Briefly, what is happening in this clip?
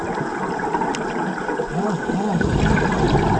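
Scuba regulator breathing and exhaled bubbles heard underwater.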